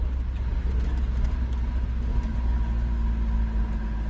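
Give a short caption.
Car driving on a gravel dirt road, heard from inside the cabin: a steady engine hum over a heavy low road rumble, with scattered clicks and rattles.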